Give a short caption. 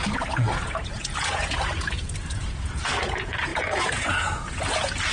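Shallow seawater splashing and sloshing as a person wades through a rock pool and sweeps a hand net through the water, in uneven bursts. A steady low rumble of strong wind on the microphone runs underneath.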